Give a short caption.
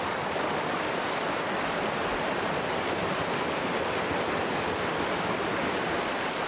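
Small mountain stream running over rocks in shallow cascades, a steady, even rush of water.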